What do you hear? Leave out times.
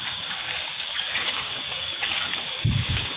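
Small rocky stream running steadily, with light splashes and knocks as a hand reaches into the water between the stones.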